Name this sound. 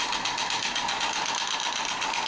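shockwave therapy device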